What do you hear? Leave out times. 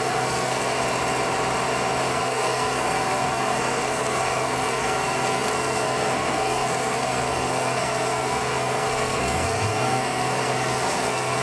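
Steady machinery noise from a dry-batch concrete plant's dust collectors: fan motors running with a constant hum and several steady whining tones.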